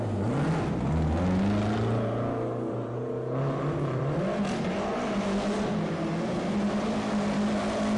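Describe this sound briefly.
Lancia Delta rally car's engine revving hard.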